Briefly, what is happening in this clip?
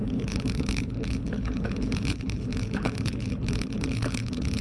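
Steady, loud rumble and wind noise of riding along a bumpy dirt road, picked up by a camera on the moving bike, with small rattles and clicks from the rough surface.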